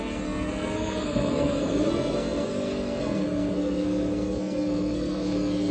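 Pickup truck engine revving hard during a burnout, its tires spinning in a cloud of tire smoke. The revs dip briefly about a second in, then climb and hold high and steady until just before the end.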